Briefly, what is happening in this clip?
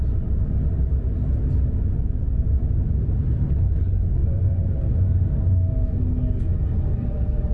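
Tram running along its tracks: a steady, loud low rumble with a faint hum over it.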